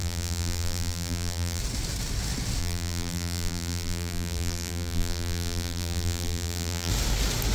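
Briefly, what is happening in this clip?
Heavy rain hitting a car's roof and windshield, heard from inside the moving car, over a steady low road rumble.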